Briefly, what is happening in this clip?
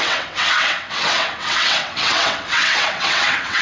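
Hand plane shaving the curved paulownia soundboard of a gayageum.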